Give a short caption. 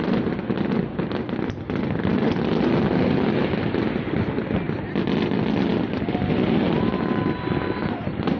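Aerial fireworks going off in a rapid, unbroken stream of bangs and crackles.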